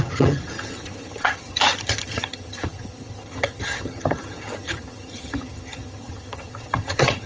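Scattered light clicks and knocks as a plastic-jawed Quick-Grip bar clamp is handled and set against wooden parts, at irregular intervals, over a faint steady hum.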